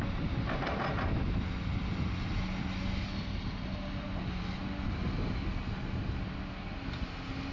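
LiuGong 938E crawler excavator's diesel engine running steadily under load while it dumps soil into a dump truck and swings back to dig. A brief rattling burst about half a second in as the bucket load drops into the truck bed.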